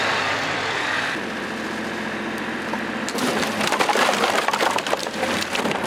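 A 24 hp sub-compact tractor's engine runs steadily, its note shifting about a second in. From about three seconds in, a bucketload of split firewood tumbles from the loader bucket and clatters onto the woodpile in a dense run of knocks.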